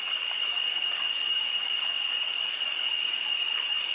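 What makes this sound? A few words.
stream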